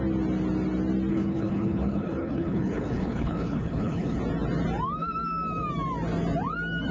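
Motorboat running steadily under way, its engine hum mixed with wind and water noise. Near the end, two high gliding tones: one rises and then slowly falls, and a second rises just before the end.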